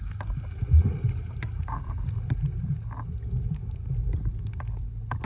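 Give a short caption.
Underwater sound picked up by a camera submerged on a coral reef: a steady, muffled low rumble of moving water with scattered sharp clicks and crackles.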